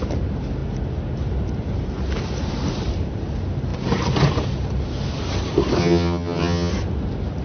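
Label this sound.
knocks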